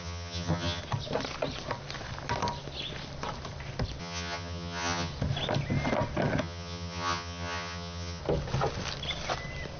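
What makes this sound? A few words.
pouring water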